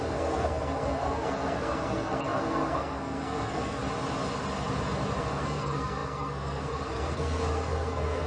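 Steady rumble of a vehicle running, continuous and unbroken, with a slight dip about six seconds in.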